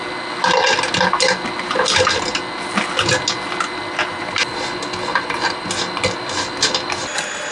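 Dried lotus root slices poured from a tray into a frying pan and stirred with a wooden spoon: a burst of dry rattling and clattering about half a second in as the slices land, then scattered light clicks and scrapes as the brittle chips are turned over low heat to toast.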